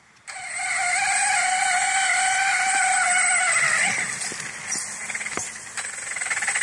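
Electric motor and gears of a Traxxas Slash RC truck whining at a steady pitch for about three and a half seconds while it drives, then dropping to a fainter, rougher buzz that swells again near the end.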